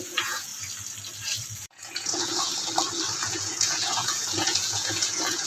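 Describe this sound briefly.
Chicken in creamy white gravy simmering and sizzling in a non-stick frying pan, a steady hiss with small crackles.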